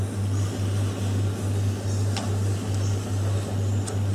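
A steady low hum that swells and fades about twice a second, under the faint scratch of a pencil tracing an ellipse on paper, held against a string loop around two nails. Two light clicks, one a little over two seconds in and one about four seconds in.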